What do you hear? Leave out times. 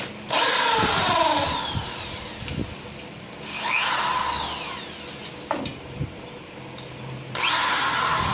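Corded electric drill boring holes through a thin painted sheet-metal strap: two short bursts early on.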